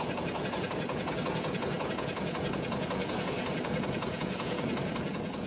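Wooden fishing boat's inboard engine running steadily under way, a continuous rapid chugging with water and wind noise mixed in.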